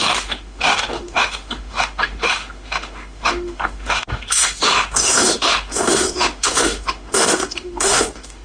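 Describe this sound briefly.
A person slurping and chewing enoki mushrooms in broth, close-miked: many short wet slurps and crunchy bites in an irregular run, denser in places.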